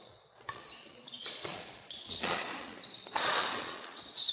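Badminton doubles rally: rackets hitting the shuttlecock in quick succession, mixed with short high squeaks of shoes on the court floor.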